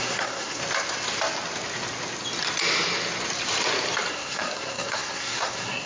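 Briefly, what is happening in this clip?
Overhead garment-hanger conveyor running with a steady machine noise and many irregular sharp clacks as plastic hangers knock along the screw-drive rail. A short high beep sounds now and then.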